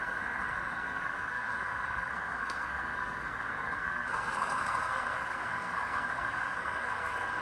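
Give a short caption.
Sound-equipped HO scale model diesel locomotive's engine sound running steadily from its small onboard speaker, with three short hisses along the way.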